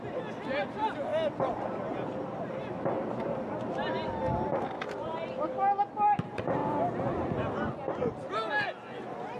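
Several voices shouting and calling to one another during soccer play, with a few sharp knocks scattered among them.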